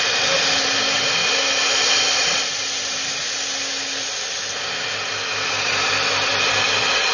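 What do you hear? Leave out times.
Three-head pneumatic CNC router running, its high-speed spindles whining steadily over a hiss of cutting and air.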